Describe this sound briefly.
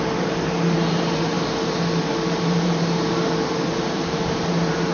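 Keihan electric train at the station platform, giving off a steady humming drone with two constant low tones from its onboard equipment.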